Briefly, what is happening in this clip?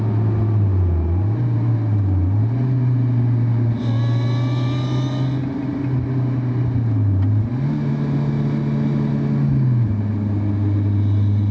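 Onboard sound of a motorcycle under way: the engine runs with a strong steady note that dips briefly a few times as the throttle is eased, over constant rushing noise.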